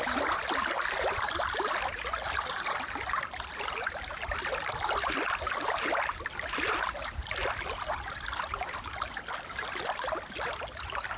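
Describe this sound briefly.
Small wind-driven waves lapping and splashing at the water's edge: a soft, uneven wash of little slaps and trickles, with a faint low rumble underneath.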